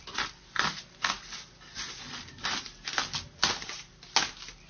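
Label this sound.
bubble wrap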